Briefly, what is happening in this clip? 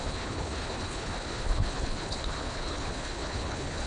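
Steady background hiss and hum of room tone with a faint, thin high whine.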